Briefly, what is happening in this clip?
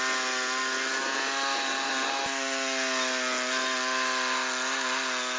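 Engine of a Woodland Mills HM130MAX portable bandsaw mill running steadily while the band blade saws through a log.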